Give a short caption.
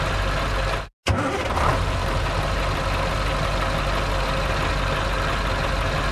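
Truck engine idling steadily.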